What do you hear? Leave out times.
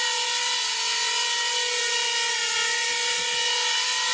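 Small coaxial copter's two counter-rotating rotors and their motors running steadily in a hover: an even whirring whine whose pitch wavers slightly now and then.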